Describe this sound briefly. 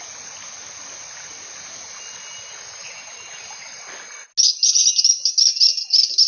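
Recorded calls of the great iora (cipoh jantung) played from a Bluetooth speaker as a trapping lure.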